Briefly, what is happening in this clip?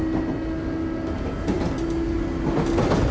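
Sotetsu New 7000 series electric train running, with a steady whine from its early Hitachi GTO-VVVF traction equipment and wheels clattering over the rail joints.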